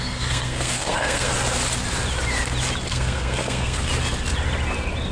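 Rustling of grass and leafy twigs being handled, with faint bird chirps scattered through and a low steady hum underneath.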